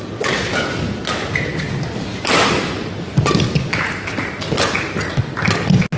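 Badminton rally: a string of sharp racket strikes on a shuttlecock, about one every second or so, echoing in a large hall.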